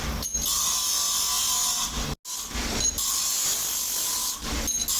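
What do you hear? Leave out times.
Electric motor-driven grinding disc running, a steady motor whine with a hissing grind of metal.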